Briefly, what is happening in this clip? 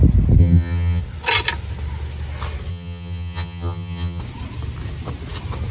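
Small metallic clicks and taps from a hand handling an alternator's sheet-metal mounting bracket.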